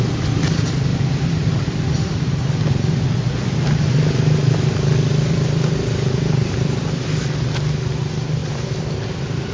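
A motor engine running with a steady low hum that grows louder about halfway through and eases off toward the end, with a few faint clicks.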